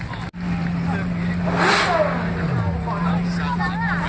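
A car engine running steadily, revved once about two seconds in and falling back, under crowd chatter.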